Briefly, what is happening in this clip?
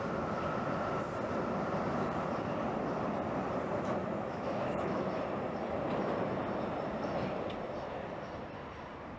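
Vienna U-Bahn metro train running on open track as it comes out of the tunnel and passes close by, a steady rail rumble with a high steady whine while the cars go past.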